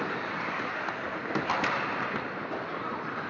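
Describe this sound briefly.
Ice hockey play close to the goal.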